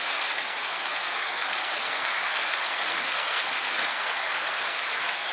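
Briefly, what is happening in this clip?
Steady hiss of a bicycle riding along a paved path, picked up by a camera mounted on the bike: tyre and wind noise, with a few short clicks and rattles from bumps.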